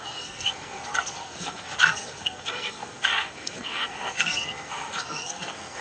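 Belgian Malinois panting hard with short high-pitched whines, excited and straining on its leash toward a bite rag.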